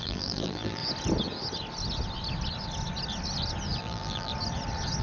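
Birds singing in a continuous run of rapid, high chirps. Under the birdsong, wind rumbles on the microphone, gusting about a second in, and a faint steady hum begins shortly after the start.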